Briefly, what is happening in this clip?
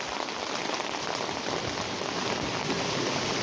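Steady rain pattering on a fabric fishing shelter, with a few brief low thuds scattered through.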